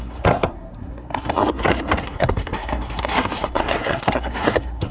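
Packaging of a box of baseball cards being handled and opened: irregular crinkling and small clicks, with a sharper click about half a second in.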